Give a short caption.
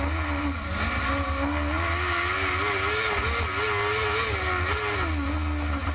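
Kart cross buggy's motorcycle-derived engine, heard close from an onboard camera, pulling hard around a dirt circuit, its note rising and falling repeatedly as the driver accelerates, shifts and lifts for corners, over a constant low rumble.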